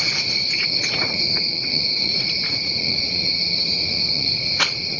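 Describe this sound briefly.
Crickets trilling in a steady, unbroken night chorus, with a few faint ticks.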